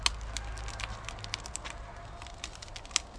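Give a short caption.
Wood fire burning in a clay oven, crackling with many sharp, irregular pops over a steady low rumble.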